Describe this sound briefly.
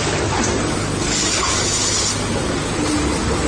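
Vertical form-fill-seal packing machine running as it bags washing powder.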